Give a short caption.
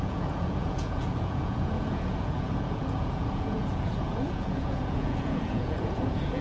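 Steady running rumble inside a passenger train carriage moving at speed.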